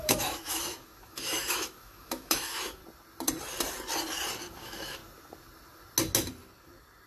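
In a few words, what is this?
spoon scraping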